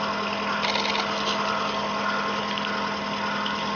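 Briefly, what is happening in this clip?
A female brambling bathing in a shallow pool.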